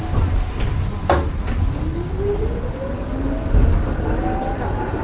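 Esslingen GT4 articulated tram pulling away. Its traction motors whine, rising steadily in pitch as it gathers speed, over the low rumble of the car running on the rails. A sharp knock comes at the start and another about a second in.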